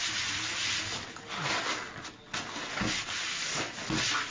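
Wiping by hand: repeated rubbing strokes over a surface, with two sharp knocks a little past two and a half and three and a half seconds in.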